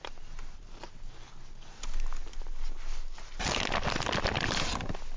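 Plastic food packaging crinkling for about a second and a half, starting about three and a half seconds in. Scattered small clicks and taps come before it as sauce is spooned onto the pizza.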